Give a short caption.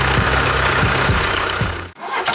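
Tractor engine idling steadily with a low, even chug.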